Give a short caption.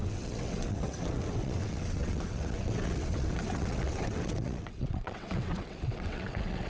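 Mountain bike rolling fast down a dirt forest trail: a steady rumble of wind on the microphone and tyres on dirt, with scattered clicks and rattles from the bike.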